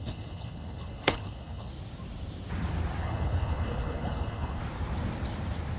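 A single sharp click from the aluminium folding camp table's frame as it is set up, about a second in, over steady outdoor background noise that grows louder about halfway through.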